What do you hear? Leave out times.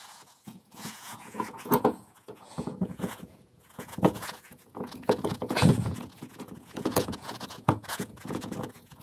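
Pliers clicking, scraping and knocking against the metal body of an air-brake tractor protection valve as a part is worked into its bore, with nitrile gloves rubbing. The handling noises are irregular, with a few louder knocks.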